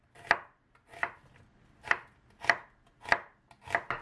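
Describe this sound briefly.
Chef's knife cutting green onion, chili peppers and onion on a wooden cutting board.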